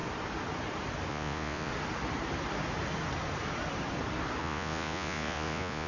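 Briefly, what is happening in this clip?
Steady road traffic noise along a busy city street, an even rumble without distinct events.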